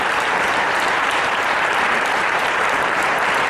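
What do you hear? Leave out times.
Concert audience applauding.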